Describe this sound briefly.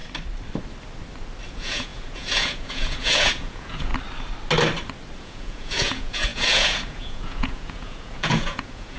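Plastic manure fork scraping and raking over a horse stall's floor and bedding in repeated short strokes.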